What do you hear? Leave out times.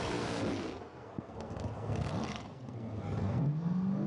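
Engines of modified mud-racing trucks revving hard as they launch down a mud track, one run after another.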